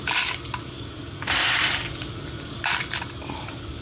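Unpopped popcorn kernels being stirred with a spoon in hot oil in a cast-iron cauldron: a few short scraping, rattling strokes, roughly a second apart.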